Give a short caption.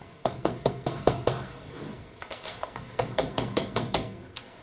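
Rainbow lorikeet knocking its beak against its cage.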